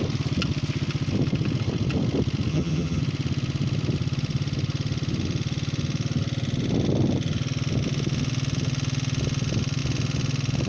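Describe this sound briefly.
Small motorcycle engine running steadily while riding along a paved road, with a few brief louder swells.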